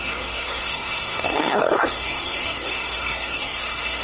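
A double yellow-headed Amazon parrot gives one short, harsh call about one and a half seconds in, over a steady electrical hum. The call sounds mad, but it is play.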